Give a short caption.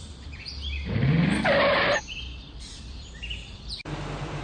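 Birds chirping.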